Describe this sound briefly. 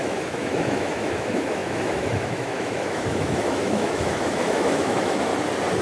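Steady rush of fast-flowing water churning along a concrete canal wall.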